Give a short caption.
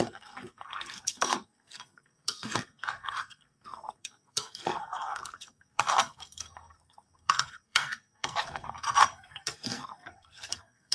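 A metal spatula stirs crab in a thick sauce in a wok, giving irregular clinks and scrapes against the pan. The strokes thin out in the later part.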